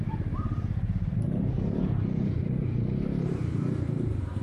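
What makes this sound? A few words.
machinery hum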